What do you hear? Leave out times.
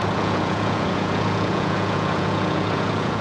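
Fire truck engine running steadily at the fire scene.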